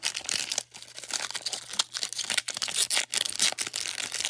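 A foil wrapper of a Panini Donruss basketball card pack being torn open and crinkled by gloved hands, a dense run of sharp crackles as the cards are pulled out.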